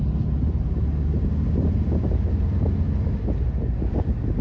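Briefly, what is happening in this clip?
Volkswagen bus's air-cooled flat-four engine running steadily while under way, heard from inside the cab with road and wind noise.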